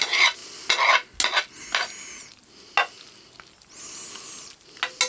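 Metal tongs clicking and scraping against a nonstick frying pan as stir-fried noodles are lifted out onto a plate: a string of irregular sharp clicks with two longer scrapes, the hot pan sizzling faintly.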